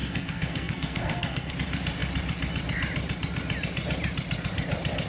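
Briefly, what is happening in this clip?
A small engine running steadily in the background, a low rumble with a fast, even pulsing.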